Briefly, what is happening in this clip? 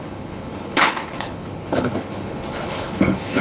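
Steel pry bar clinking and knocking against nails and boards while nails are levered out of a wooden pallet: a run of irregular sharp metallic clicks and knocks.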